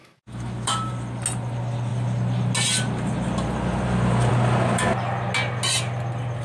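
Metal ladle stirring in a stainless-steel pot and scooping out palm seeds in syrup, with several sharp clinks of the ladle against the pot, then syrup pouring into a ceramic bowl around the middle. A steady low hum runs under it.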